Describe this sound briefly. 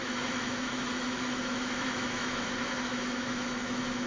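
Cessna 172's engine and propeller droning steadily during final approach.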